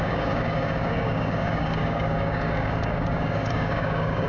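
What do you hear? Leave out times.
Police helicopter flying at a distance.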